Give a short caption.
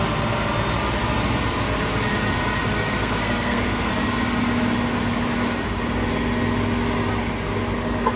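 UD Quester heavy truck's diesel engine running steadily under load on the climb.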